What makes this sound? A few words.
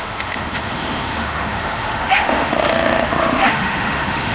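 animal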